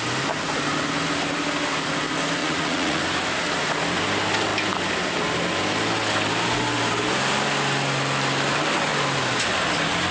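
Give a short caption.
Toyota Tacoma pickup's engine revving up and down under load as the truck crawls through deep ruts on a dirt trail.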